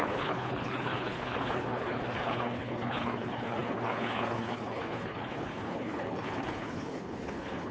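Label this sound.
airplane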